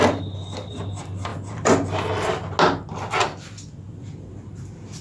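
A click as a mains plug is worked at a plastic power strip, followed by a few knocks and rubbing scrapes from handling on the work table.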